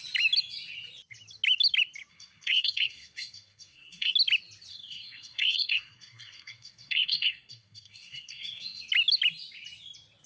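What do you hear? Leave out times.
Ashy tailorbird (sold as "prenjak kepala merah") calling in a cage.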